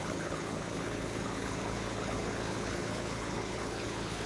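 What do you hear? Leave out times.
Gemballa Avalanche BiTurbo's twin-turbo flat-six engine idling steadily.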